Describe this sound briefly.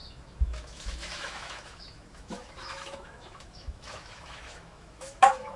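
Vegetables being washed by hand in a steel bowl of water.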